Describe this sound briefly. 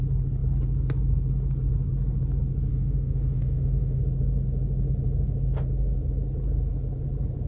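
Car engine idling steadily, heard from inside the car as a low, even hum.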